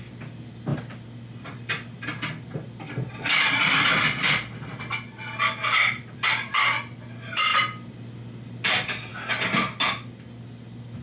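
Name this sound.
dishes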